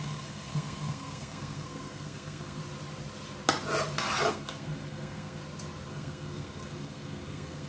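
A steady low background hum, broken about halfway by a sharp clink of crockery and about a second of scraping rattle.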